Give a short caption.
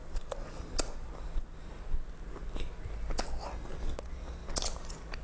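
Close-up eating sounds of a soft bread roll being bitten and chewed.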